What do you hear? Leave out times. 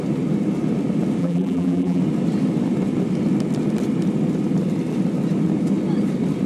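Airbus A320 jet engines and rolling noise heard from inside the cabin as the airliner moves along the runway, a steady, loud, low engine noise that holds level throughout.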